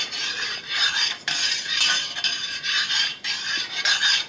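Metal spoon stirring milky chai in a stainless-steel saucepan, scraping around the pan in uneven strokes with occasional clinks, mixing until the sugar dissolves.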